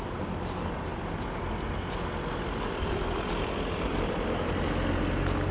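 A motor vehicle's engine running with a low hum and tyre noise, growing louder as it comes closer.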